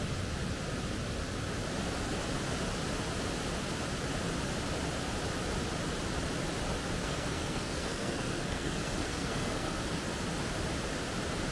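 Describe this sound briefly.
Waterfall.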